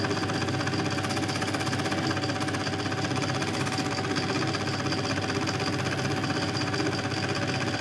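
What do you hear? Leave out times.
Film projector running: a steady, fast mechanical clatter with a constant whine, unchanging and without breaks.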